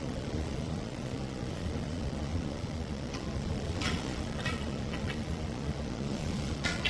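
Giant panda biting and crunching bamboo stalks: a few short crisp cracks, three or four close together about halfway through and two more near the end, over a steady low outdoor rumble.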